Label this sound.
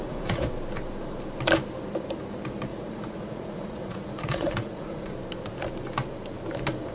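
computer keyboard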